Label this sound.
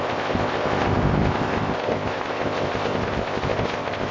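car wind noise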